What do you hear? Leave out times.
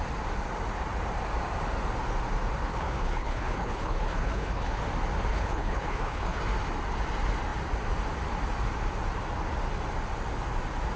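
Steady road traffic on a wet road: the tyres swish and hiss over the wet surface in a continuous wash, with no single passing vehicle standing out.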